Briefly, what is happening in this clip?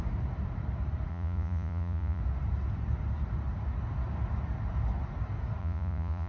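Cabin noise inside an E5-series Shinkansen bullet train running through an undersea tunnel: a steady low rumble of wheels and air with no changes.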